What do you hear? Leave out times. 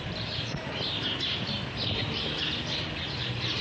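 Many small birds chirping busily and without a break, over a low rumble.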